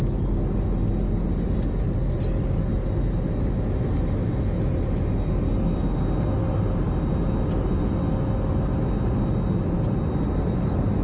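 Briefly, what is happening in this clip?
Steady roar of a jet airliner's turbofan engines and rushing air, heard inside the cabin during the climb just after takeoff, with a faint steady hum under it.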